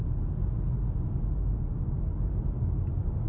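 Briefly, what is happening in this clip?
Steady low rumble of road and tyre noise heard inside the cabin of a 2019 Nissan Leaf electric car driving along a road.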